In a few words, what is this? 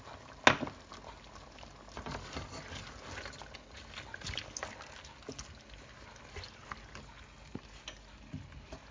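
stirring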